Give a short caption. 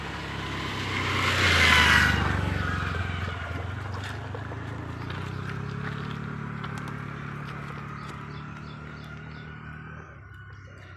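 A motor vehicle passing by.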